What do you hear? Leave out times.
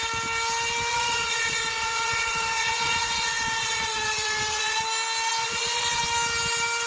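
High-speed handheld rotary tool with an abrasive cone bit grinding down the acrylic of a Bionator orthodontic appliance on the surfaces that face the lower teeth. A steady whine whose pitch dips and recovers a little as the bit bears on the acrylic.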